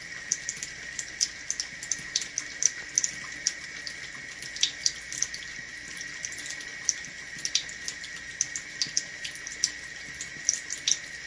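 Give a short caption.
A thin stream of water from a bathroom faucet runs steadily into the sink basin.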